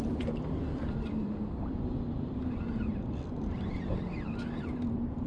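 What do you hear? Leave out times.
Small outboard motor on a skiff running steadily at low speed, a continuous low drone with a slightly wavering pitch.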